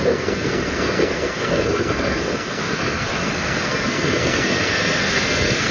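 Heavy shore-break surf crashing and churning: a loud, steady rush of whitewater.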